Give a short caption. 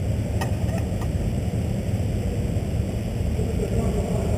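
Midget race car engine running steadily at low revs, heard as a dense low sound through an onboard camera on the roll cage.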